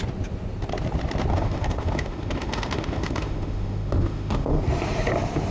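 Small clicks and taps of screws and a screwdriver being worked into a Mercedes R107's VDO instrument cluster, with two sharper clicks a little after three and a half seconds in.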